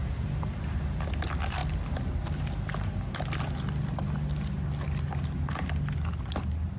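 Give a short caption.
Raw chicken feet being mixed by hand in a plastic bowl with a wet, sticky coating: irregular squishing and clicking.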